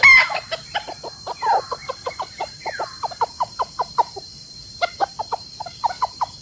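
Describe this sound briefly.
Chickens calling.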